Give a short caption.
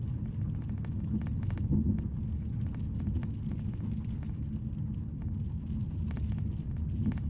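Steady low rumble inside a moving car's cabin, with many raindrops ticking on the roof and windshield.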